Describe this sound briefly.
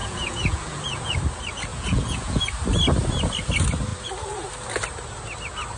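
Three-week-old chicks (pullets) peeping over and over in short, high, falling chirps. Low rustles and a few thumps run underneath.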